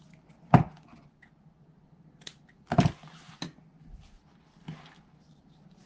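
Scissors and craft pieces handled on a tabletop: a handful of sharp clicks and knocks, the two loudest about a half and two and a half seconds in.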